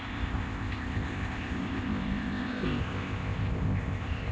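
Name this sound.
car radiator fan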